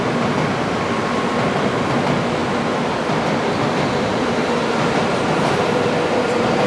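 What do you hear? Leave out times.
Shinkansen bullet train running along an elevated track.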